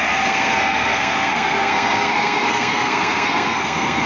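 Volvo FMX 8x4 dump truck's diesel engine idling steadily, with a low rumble and a faint steady whine over it.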